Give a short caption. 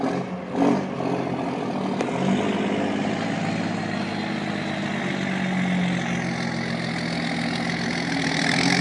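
Heavy diesel truck with a straight-pipe exhaust accelerating hard: the engine note climbs, drops and climbs again through several gear changes.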